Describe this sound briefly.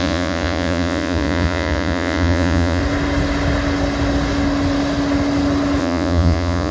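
Liebherr PR 746 crawler bulldozer running.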